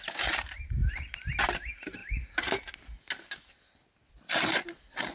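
A spade scraping and striking into stony soil several times, the loudest stroke near the end. A bird chirps a quick run of rising notes about half a second in.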